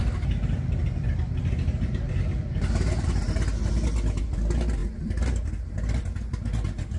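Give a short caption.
Car engine running close by with a steady low rumble.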